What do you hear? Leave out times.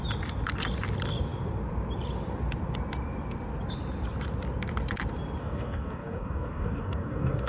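Plastic clicks and knocks from handling a toy RC car's body shell and battery pack, with a few sharp clicks.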